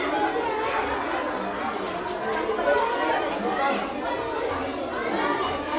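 Many children chattering at once in a large hall, overlapping voices with no one speaker standing out.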